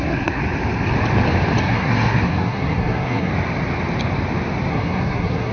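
Steady city street noise of distant traffic, with wind on the microphone.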